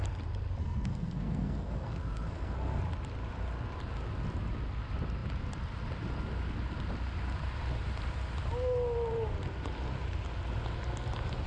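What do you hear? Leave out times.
Wind buffeting the microphone of a camera moving fast through heavy rain, a dense steady rumble mixed with the hiss of rain and wet road.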